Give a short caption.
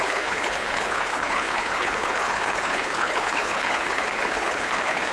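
Audience applauding.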